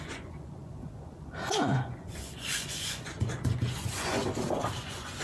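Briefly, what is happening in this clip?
Large sheets of patterned paper sliding and rustling against each other as they are turned over.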